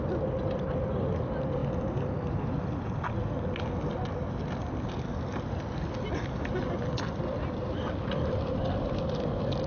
wind in fence on Templehof airfield